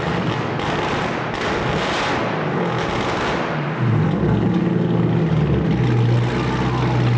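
A high-powered drag car's engine revving hard and loud, then dropping back to a steady idle about three and a half seconds in.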